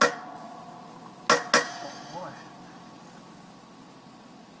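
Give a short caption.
Hand-pumped hydraulic log splitter being worked.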